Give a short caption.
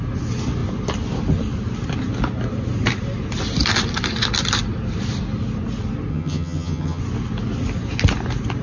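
Rustling and light clicking of items and fabric being handled and shifted inside a denim tote bag, in scattered short bursts.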